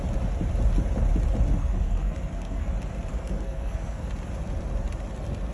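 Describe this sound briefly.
Steady rumble and hiss of a car driving on a rain-wet road, with low road and tyre noise.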